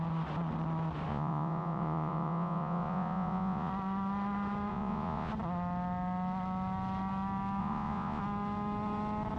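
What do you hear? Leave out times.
Formula Mazda race car's rotary engine at racing speed.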